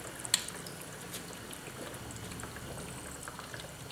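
Hydrogen-oxygen gas from an HHO generator bubbling steadily through water, with a low steady hum and one sharp click about half a second in.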